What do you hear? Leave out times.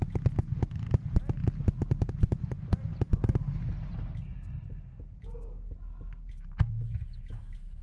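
Ground-fired consumer firework battery (cake) going off.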